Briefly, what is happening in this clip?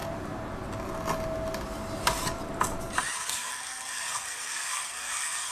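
A few clicks as a potato is fixed onto an electric rotary potato peeler.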